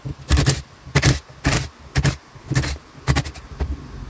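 Short clicks and knocks, about two a second, from handling the screws and cordless driver while taking the screws out of a wood lathe's metal faceplate.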